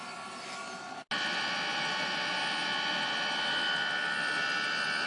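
Eberspacher diesel night heater running steadily at its exhaust, a rushing noise with a high, steady whine. About a second in, the sound cuts off for an instant and comes back louder, with a stronger whine.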